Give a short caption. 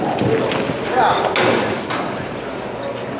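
Hoofbeats of a roping horse running in soft arena dirt during a tie-down calf roping run.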